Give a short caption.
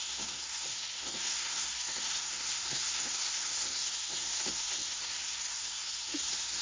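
Shallots, tomato and yellow pumpkin pieces sizzling in hot oil in a metal pan while being stirred with a wooden spatula, with scattered light knocks of the spatula and pieces against the pan.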